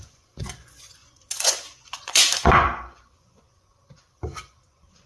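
Hands working a taped mitre joint on a wooden shelf panel: a few brief tearing, rasping sounds of tape pulling as the edge is folded into place, and a wooden knock about two and a half seconds in, the loudest, with a light click near the end.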